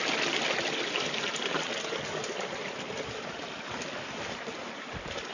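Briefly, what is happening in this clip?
A small brook running and trickling over rocks, partly frozen, with water flowing beneath snow-covered ice shelves; a steady, even rush of water.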